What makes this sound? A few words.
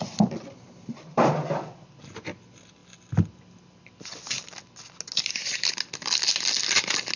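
plastic wrapper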